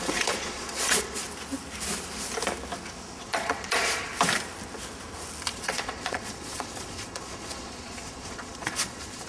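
Scattered clicks and knocks of hands working a strap and retaining tube into a microlight trike's seat frame, the loudest cluster about three to four seconds in.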